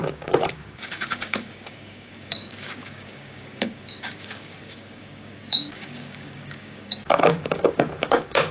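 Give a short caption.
Clear plastic zip bag crinkling as it is handled and filled with dried herbs and leaves poured from a plastic scoop, the dry leaves rustling into the bag. The crinkling comes in three busy stretches separated by quieter pauses.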